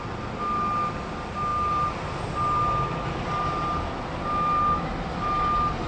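Concrete mixer truck's back-up alarm beeping about once a second, the same single tone each time, over the low rumble of its engine.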